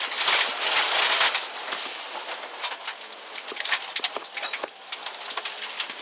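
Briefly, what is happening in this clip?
Dirt and gravel pelting the underside and wheel wells of a Dodge Neon SRT-4 rally car at full race pace in a dense, irregular rattle of sharp hits, heard from inside the cabin over the noise of its turbocharged 2.4-litre four-cylinder engine running hard.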